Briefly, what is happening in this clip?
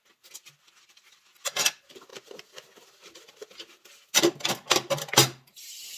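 Dishes being washed by hand in a sink: irregular clatter and knocking of pots, plastic bowls and utensils against each other and the basin, with stretches of scrubbing.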